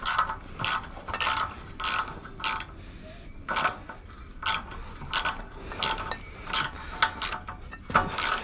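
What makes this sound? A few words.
ratchet wrench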